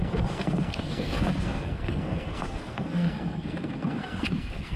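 Wind buffeting the microphone over water slapping against a kayak hull, with a few sharp clicks and knocks from handling the baitcasting rod and reel. The loudest click comes about four and a half seconds in.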